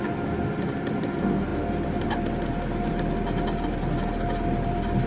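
Boiled potatoes being grated by hand on a flat stainless-steel grater resting on a plate: a quick, irregular run of soft scraping clicks.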